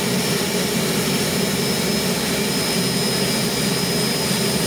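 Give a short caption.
Turbomeca gas-turbine engine running on a ground-run stand: a steady loud rush with a high turbine whine that drifts slowly up in pitch, sinks, and rises again.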